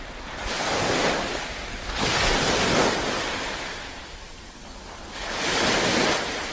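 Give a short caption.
Ocean surf.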